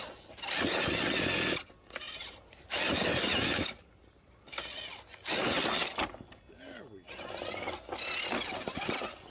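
Scale RC rock crawler's electric motor and drivetrain whining in short bursts of throttle as it climbs over rocks, about four bursts of a second or so each with pauses between.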